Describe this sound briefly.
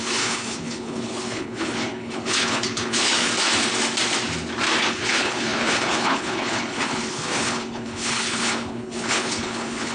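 Peel-and-stick wallpaper being rubbed down flat against a wooden shelf by hand: a run of irregular rubbing and scraping strokes, with a steady low hum underneath.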